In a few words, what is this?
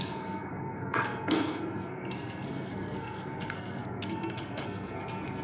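utensil on plate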